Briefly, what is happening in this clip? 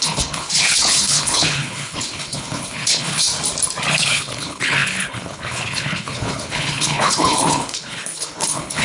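Two dogs, an American bulldog and a red heeler (Australian cattle dog), growling steadily while they play-fight and tug over a toy, with scuffling and many sharp clicks throughout.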